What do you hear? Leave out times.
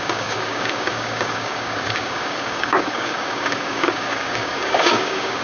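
Small screwdriver turning a screw into a laptop LCD's metal mounting bracket, the screw being brought just snug: scattered light clicks and ticks.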